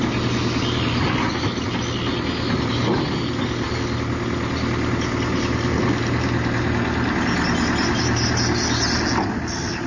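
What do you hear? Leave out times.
Sumitomo S265 F2 crawler excavator's diesel engine running steadily while it works, its note shifting with hydraulic load.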